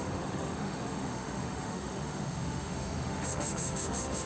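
Rapid high-pitched insect chirping, about seven pulses a second, starting near the end over a steady low background rumble.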